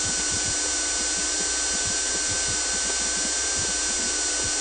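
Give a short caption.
Steady electrical hum and hiss on the recording, with a thin high whine held at one pitch throughout.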